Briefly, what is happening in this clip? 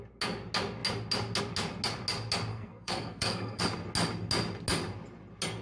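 Hammer blows on the tubular steel frame of a '51 Chevy truck bench seat, driving its two cut halves together over a pipe pin.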